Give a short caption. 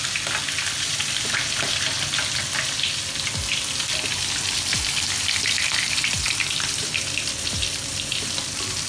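Masala-marinated seer fish (ayakoora) steaks sizzling in hot oil in a frying pan, with a steady hiss that swells each time another piece is laid into the oil.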